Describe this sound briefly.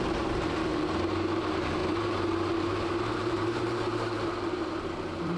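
Countertop blender running, mixing cake batter.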